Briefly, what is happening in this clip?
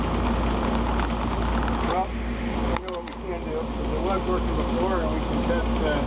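A steady low machine hum, with faint, indistinct voice-like sounds over it.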